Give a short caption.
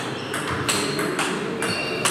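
Table tennis rally.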